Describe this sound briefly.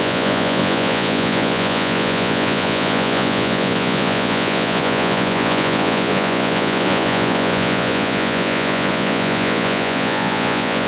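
Empress Falls waterfall, a steady rush of falling water. Its loudness and brightness jump abruptly several times through the stretch.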